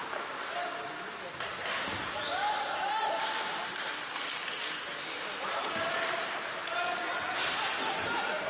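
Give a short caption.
Ice hockey rink during play: sharp knocks of sticks and puck on the ice and boards at scattered moments, over voices shouting across the rink.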